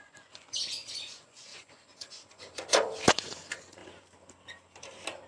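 Metal clinks and knocks from the pump and lid of a metal knapsack sprayer being handled over its tank, with one sharp click a little over three seconds in, the loudest sound. Birds chirp briefly in the background about a second in.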